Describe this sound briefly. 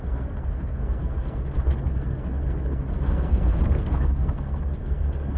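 A vehicle's engine running with road noise while driving off-road.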